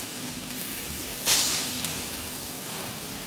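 Steady factory hall background noise with a faint hum, and about a second in, a sudden short burst of hissing that fades within half a second.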